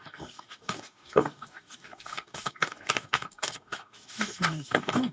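A deck of oracle cards being shuffled by hand: an irregular run of short, sharp clicks and slaps as the cards rub and knock against one another.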